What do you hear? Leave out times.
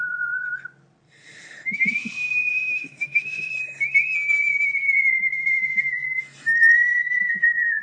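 A person whistling a slow, wavering tune, the pitch gliding between notes in several long phrases with short breaks between them.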